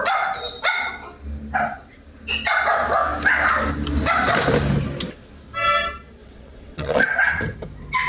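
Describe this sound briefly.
Scattered metal clinks and knocks from hands working parts inside an opened automatic transmission case, with voices and animal calls in the background.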